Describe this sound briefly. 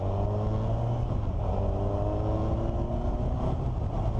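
Vehicle engine accelerating and shifting up.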